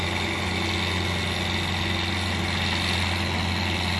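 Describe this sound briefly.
Tractor engine running steadily under load in a muddy paddy field.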